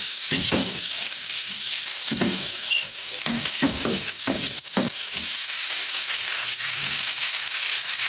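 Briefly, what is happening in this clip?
Shallots, garlic and red chillies frying in hot oil in a pan: a steady, loud sizzle.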